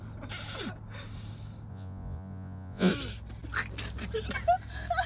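Breathy sucking through a race-car drink tube, then a sudden gasp and splutter about three seconds in as a mouthful of dirty water comes up, followed by short choppy mouth noises.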